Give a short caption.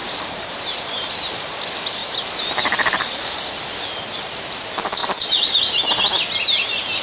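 Birds calling.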